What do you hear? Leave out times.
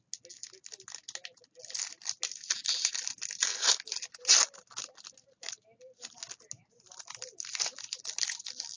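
Foil wrappers of Bowman Chrome baseball card packs being torn open and crinkled by hand.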